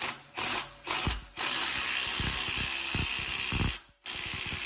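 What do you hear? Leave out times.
Cordless impact driver tightening the bolt on an exhaust pipe clamp. It gives a few short trigger bursts.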